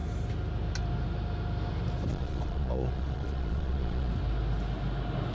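Car idling, a steady low rumble heard from inside the cabin, with a faint steady tone over it and a single click about a second in.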